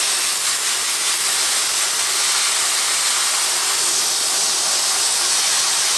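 Compressed air from an air compressor's blow nozzle hissing in a loud, steady blast, blowing moisture out of a freshly sanded crack in a Lexan RC car body.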